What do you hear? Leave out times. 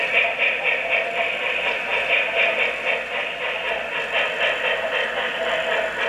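Steam-locomotive chuffing from a QSI Revolution DCC sound decoder in an HO-scale Big Boy model, played through its small tender and smokebox speakers, in a steady, fast, even rhythm as the model runs. The sound is thin, with little bass.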